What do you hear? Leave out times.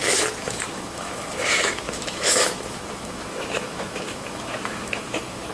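Biting and chewing a piece of spicy fried chicken dipped in gravy: crisp crunches of the fried skin and wet chewing. A handful of louder crunches are spread through it.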